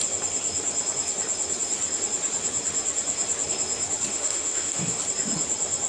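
A cricket trilling steadily in fast, even pulses, about eight a second, on a high pitch. Now and then the wood fire gives a faint crackle.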